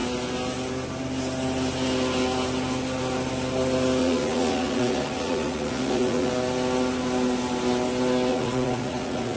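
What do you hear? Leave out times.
Engine powering a horse-drawn New Holland 717 forage harvester running steadily as it chops corn, a steady drone with a clear pitch.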